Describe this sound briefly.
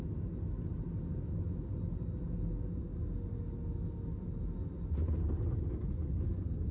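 Airbus A321 landing, heard from inside the cabin by the window: steady engine and airflow rumble with a faint falling whine.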